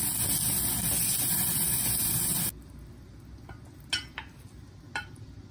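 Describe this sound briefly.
Steady sizzling of spaghetti and cream mushroom sauce cooking in a hot pan on a gas burner.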